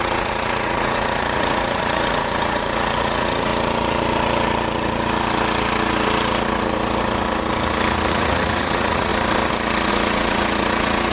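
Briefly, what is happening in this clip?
A motor running steadily at an even speed, a constant mechanical hum that does not change.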